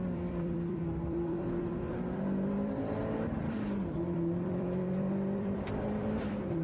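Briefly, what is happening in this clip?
Car engine heard from inside the cabin, driven hard on a race circuit. Its note is held mostly steady and high, with a few brief dips in pitch where the driver shifts or lifts off before it climbs again.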